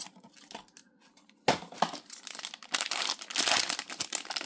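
Packaging crinkling and rustling as it is handled and unwrapped. It starts sharply about one and a half seconds in, after a quiet start.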